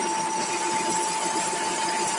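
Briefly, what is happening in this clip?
Wood lathe running with a steady hum while a turning tool cuts a spinning poplar blank.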